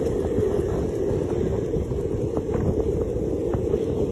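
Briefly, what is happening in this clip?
Steady low rushing noise of wind on the microphone during fast movement along a road.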